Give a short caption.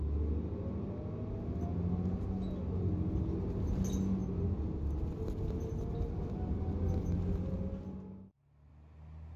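A diesel city bus accelerating.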